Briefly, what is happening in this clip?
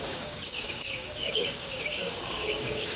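A flock of two-week-old chicks peeping: a faint, continuous chorus of many short, high cheeps.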